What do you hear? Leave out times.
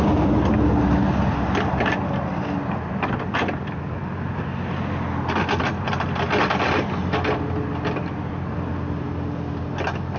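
Kobelco SK35SR mini excavator's diesel engine running under hydraulic load while its bucket digs into grassy soil, with scattered knocks and scrapes from the bucket and arm.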